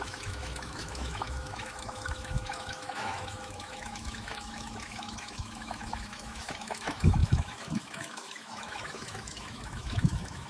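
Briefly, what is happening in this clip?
Water splashing and trickling as it spills through the spinning plastic cups of a small homemade water wheel into a plastic tub.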